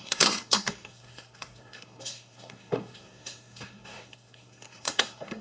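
Scattered plastic clicks and clacks of X-Wing miniature ship bases and maneuver templates being picked up and set down on the table as a ship is boosted. A few sharp clacks come about half a second in, with another near the end.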